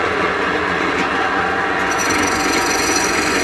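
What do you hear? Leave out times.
Drill press spinning a wire wheel brush against the side of a cast-iron Stanley Bailey plane body, scrubbing rust, paint and pitting off the metal: a steady motor hum under a scratchy hiss.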